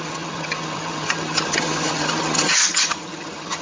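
A hand-held square craft paper punch pressed down through a scrap of card stock: a few small clicks and paper rustles, then a louder snap about three seconds in as it cuts through.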